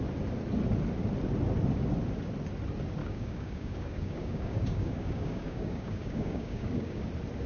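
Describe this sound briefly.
Thunderstorm.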